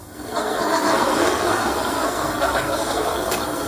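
Audience laughter from a church congregation reacting to a joke: a steady crowd laugh that swells about half a second in and carries on.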